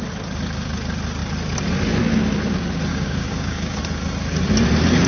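Off-road 4x4's engine running under load. Its pitch rises and falls about one and a half seconds in, then revs up louder near the end.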